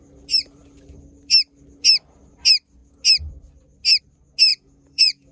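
Quail chick peeping: a short, high call repeated about every half second, with one brief pause about half a second in.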